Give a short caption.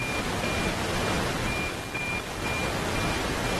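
NOAA weather satellite APT signal demodulated by a software-defined radio.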